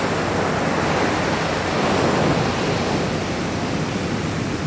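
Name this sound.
surf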